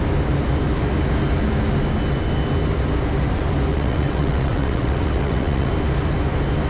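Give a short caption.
Quest Kodiak's single turboprop engine and propeller running steadily on final approach, with a high turbine whine and rushing air.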